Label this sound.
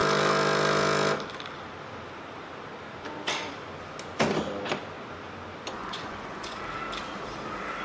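coffee machine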